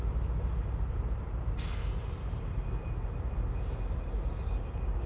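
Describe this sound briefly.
Distant diesel freight train crossing a long stone arch bridge: a steady low rumble of locomotives and rolling freight cars.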